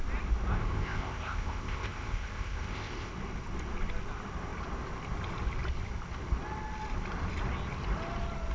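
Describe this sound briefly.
Wind rumbling on the raft-mounted camera's microphone while paddles dip into calm river water around an inflatable raft, with faint, indistinct voices now and then.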